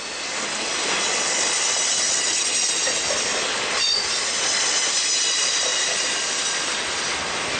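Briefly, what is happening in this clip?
Santa Fe freight train passing close by, its cars and wheels running noisily on the rails.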